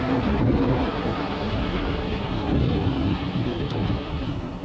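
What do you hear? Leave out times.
Water jets of a Kleindienst Euro Combi rollover car wash spraying onto the car's roof and windows, heard from inside the cabin as a dense, rain-like hiss.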